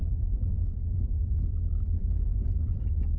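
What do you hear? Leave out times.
Steady low rumble of a car driving over a rough, stony dirt track, heard from inside the cabin.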